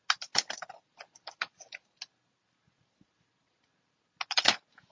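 Scissors snipping ribbon: a run of small quick clicks over about two seconds, then another brief cluster of snips near the end.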